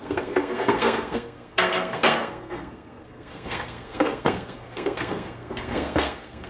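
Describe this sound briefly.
Cardboard hair-dryer box being handled and opened.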